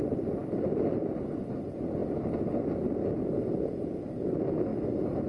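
Wind buffeting the microphone in a loud, uneven rumble, over the low running of diesel locomotives standing at idle.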